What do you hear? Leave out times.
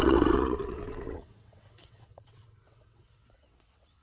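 An elephant roaring.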